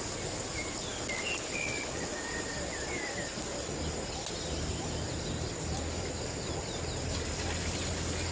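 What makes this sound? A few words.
birds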